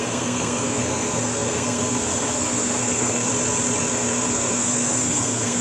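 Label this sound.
milling machine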